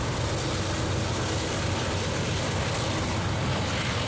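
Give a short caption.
GE diesel freight locomotives working up a grade as they pass, with a heavy low engine rumble.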